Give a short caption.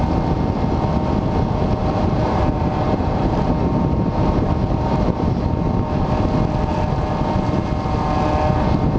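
In-flight sound from an onboard camera on an Airfield Extreme Surfer 2400mm RC glider: airflow buffeting the microphone, with the steady whine of its electric motor and propeller running under power.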